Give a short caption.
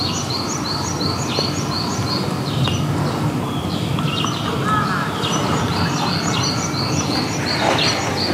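Outdoor ambience with a steady background hum and birds calling.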